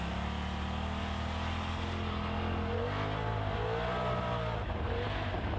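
Polaris RZR Turbo side-by-side's engine running steadily while driving a dirt trail, with a few short rising-and-falling whines in the middle.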